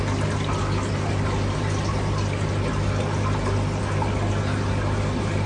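Steady running-water noise over a low, even hum, typical of a saltwater aquarium's pumps and circulating water.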